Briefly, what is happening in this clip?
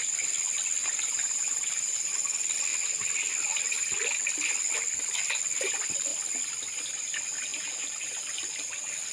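Muddy pond water sloshing and trickling around a man wading and groping for fish by hand.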